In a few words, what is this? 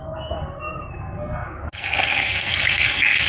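water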